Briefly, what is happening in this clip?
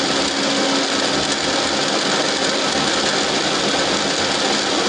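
Milling machine running steadily while cutting helical teeth under hand feed through a dividing head: a steady low hum with a thin high whine above it.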